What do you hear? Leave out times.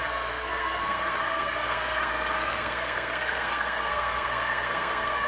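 Electric mixer switching on and beating chocolate frosting.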